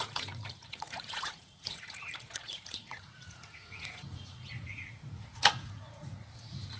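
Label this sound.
washing fish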